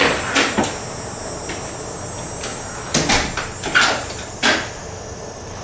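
A series of sharp knocks and clacks in two clusters: three about half a second in, then four between about two and a half and four and a half seconds in, the last the loudest. A faint, high, steady whine sits underneath and stops near the end.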